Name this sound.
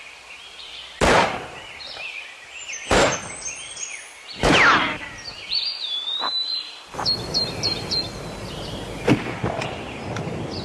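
gunshot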